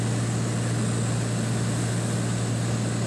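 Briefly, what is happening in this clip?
Steady drone of a 2003 Columbia 350's six-cylinder piston engine and propeller in flight, heard inside the cabin. It is a constant low hum at an unchanging pitch, with a hiss of air above it.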